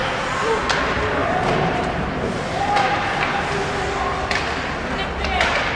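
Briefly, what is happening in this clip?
Ice hockey rink ambience: indistinct voices and calls echoing around the arena.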